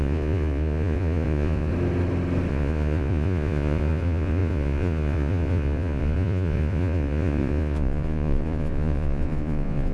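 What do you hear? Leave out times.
Jabiru light aircraft's engine and propeller, a steady drone heard inside the cockpit in flight.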